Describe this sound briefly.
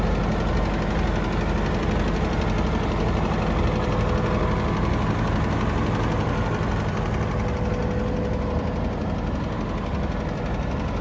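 Ford 860 tractor's four-cylinder gasoline engine idling steadily.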